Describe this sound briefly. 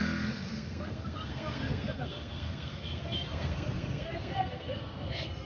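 City street traffic heard from inside a moving car: a steady low rumble of engine and road noise, with passing vehicles and scattered voices outside.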